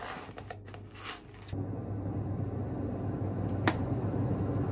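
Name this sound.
frying pan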